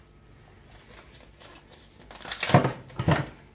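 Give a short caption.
Cooked lobster shell being cracked and pulled apart by gloved hands over a stainless steel sink: crackling with a few separate sharp cracks and knocks.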